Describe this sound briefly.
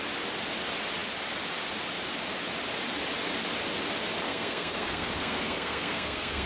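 Heavy wind-driven rain pouring down in a storm: a loud, steady, dense hiss.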